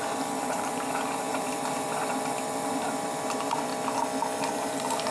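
Keurig coffee brewer running mid-brew: a steady, faint hum with a few small ticks.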